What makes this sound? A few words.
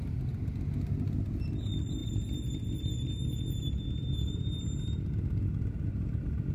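motorcycle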